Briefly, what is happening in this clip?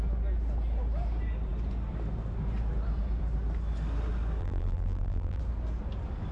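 Busy city street ambience: a steady low rumble of road traffic under the chatter of passing pedestrians.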